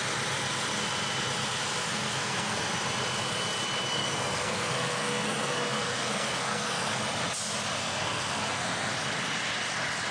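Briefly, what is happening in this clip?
MLW diesel-electric locomotives, ALCO 251 engines, hauling a freight train past.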